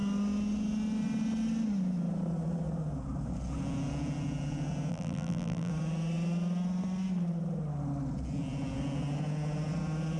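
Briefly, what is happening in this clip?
Racing kart's engine at full throttle on a practice lap, its pitch climbing and holding high on the straights and dropping sharply each time the driver lifts for a corner.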